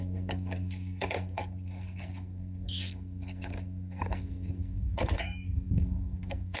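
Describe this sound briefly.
Plastic clicks and snaps from a 3D-printed airsoft Bren 2 electric rifle being handled as the magazine is seated, worked at and removed. The clicks come at irregular intervals.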